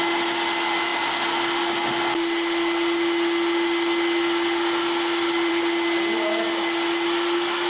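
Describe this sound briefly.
Wet/dry shop vacuum running steadily, its motor giving an even hum with a constant pitch, as its floor squeegee nozzle sucks up standing sewage floodwater from a hardwood floor.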